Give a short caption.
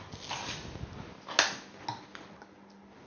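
Handling noises.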